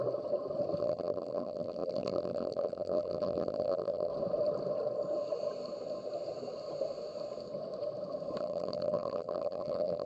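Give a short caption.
Steady, muffled underwater noise heard through an action camera's waterproof housing on a reef dive, with a few faint clicks.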